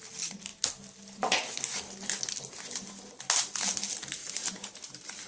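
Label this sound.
plastic wrapping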